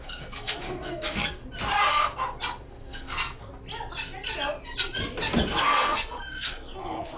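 Chickens and other fowl in a barn pen clucking and calling in short, irregular bursts, with two louder, longer stretches about one and a half and five seconds in.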